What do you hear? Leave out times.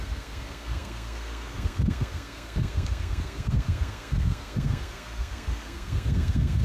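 Irregular low rumbling thumps and buffeting on the microphone over a steady low hum, with no clear event standing out.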